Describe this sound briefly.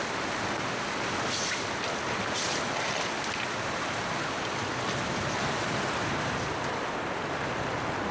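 Steady outdoor rushing noise, wind-like.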